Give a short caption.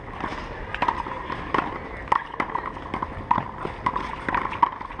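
A one-wall handball rally: a small rubber ball slapped by hand, smacking off the concrete wall and bouncing on the court, with players' quick running footsteps.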